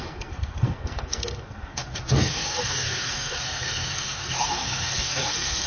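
Aerosol spray can hissing in one steady blast of about three and a half seconds onto a metal oil filter housing cap, starting a little over two seconds in and cutting off sharply near the end. A few light taps of handling come before it.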